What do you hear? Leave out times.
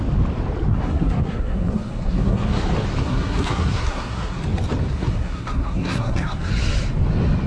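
Wind buffeting the microphone on a boat at sea, a steady low rumble over the wash of the sea.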